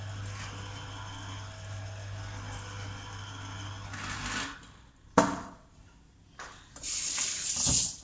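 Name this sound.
juicer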